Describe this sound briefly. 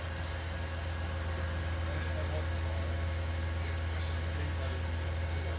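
A bus's engine running with a steady low drone, heard from inside the passenger deck over a hiss of road and cabin noise.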